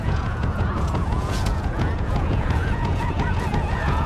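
Layered battle sound of a film village raid: a dense low rumble under scattered knocks and clatter, with short, wavering, high calls cutting through.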